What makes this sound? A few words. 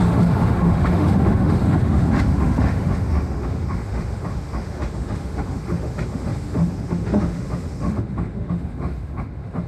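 steam locomotive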